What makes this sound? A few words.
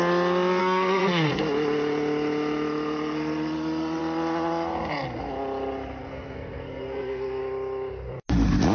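motorcycle exhaust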